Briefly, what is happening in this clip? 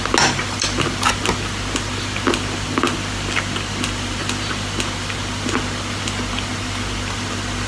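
Sounds of eating salad with a metal fork: scattered sharp clicks and clinks.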